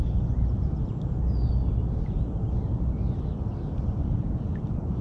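Steady low rumble of wind on the microphone, with several faint, short chirps and whistles of small birds.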